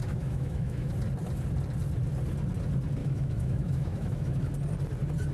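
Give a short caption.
UAZ-469B's four-cylinder petrol engine running steadily under light load, heard from inside the cab as a constant low drone.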